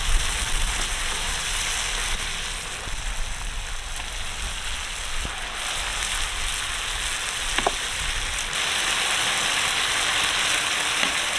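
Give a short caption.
Sausage, onion and sauce sizzling and frying in a round griddle pan over a charcoal fire, stirred now and then with a wooden spoon.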